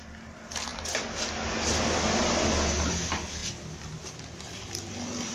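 Newspaper and cardboard rustling and scraping as a paper-wrapped fig cutting is laid in a cardboard box and the cardboard is folded around it, with a few sharp clicks. A low rumble swells and fades in the middle of the handling.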